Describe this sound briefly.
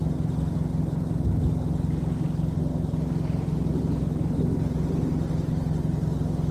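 A steady low hum throughout.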